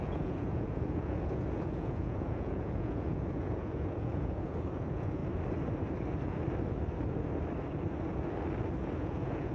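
Steady running noise of a vehicle driving along an unpaved dirt road: engine and tyres rolling on the loose, graded surface.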